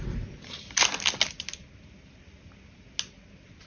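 Short crinkly rustle as a craft stamp and its plastic are handled, about half a second in, followed near the end by a single faint click.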